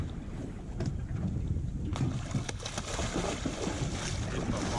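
Wind buffeting the microphone over water sloshing around a small fishing boat, a steady low rumble throughout, turning hissier from about two seconds in.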